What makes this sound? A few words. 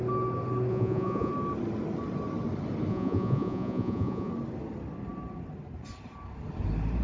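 garbage truck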